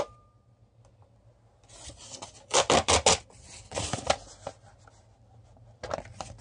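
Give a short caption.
Small roll-paper printer attached to a Fidelity Elegance Chess Challenger printing the game's move list in rapid, even mechanical strokes, a test of the board's repaired printer circuit.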